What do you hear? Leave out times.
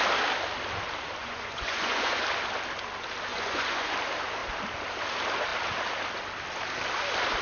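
Lake water lapping and washing in the shallows, with wind.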